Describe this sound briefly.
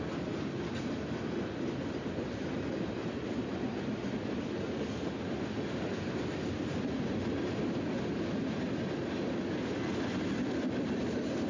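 Kansas City Southern freight train's boxcars rolling past, loud and steady, with steel wheels running on the rails.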